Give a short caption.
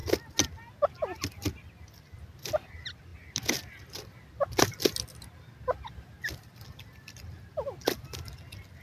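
Grey francolin giving soft, short clucking notes at irregular intervals, mixed with sharp clicks, rather than its loud repeated 'ka-tee-tar' call.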